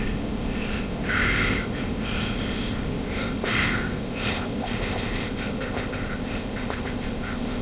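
Steady low electrical hum and hiss, with a few soft brushing sounds from the signer's movement, the clearest about one and a half seconds in and just under four seconds in.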